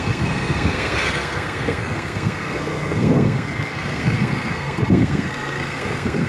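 Motorcycle or scooter engine running while riding, with low buffeting rumble on the microphone. A steady low engine hum becomes clear past the middle.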